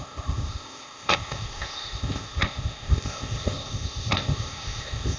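Computer mouse clicking: four single sharp clicks spaced one to two seconds apart, over a low, uneven rumble.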